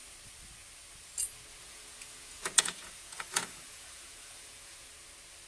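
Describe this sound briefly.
Scattered sharp metallic clinks and clicks from a socket wrench and extension being handled and worked on engine bolts.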